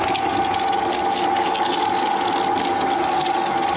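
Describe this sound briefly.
Twin-shaft shredder running steadily with a constant whine from its drive, its hooked cutter discs crunching and tearing a green stalk fed into them.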